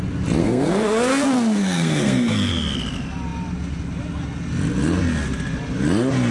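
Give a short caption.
Drag-race car engines revving hard, over and over.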